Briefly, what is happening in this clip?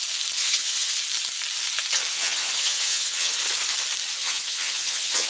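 Meat sizzling steadily on a hot carbon-coated steel griddle over a fire.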